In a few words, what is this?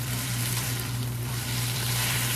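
frying food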